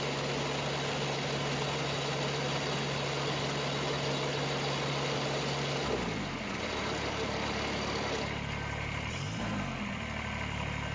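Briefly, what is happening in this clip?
Kubota BX2380 sub-compact tractor's three-cylinder diesel running steadily with the snowblower attached.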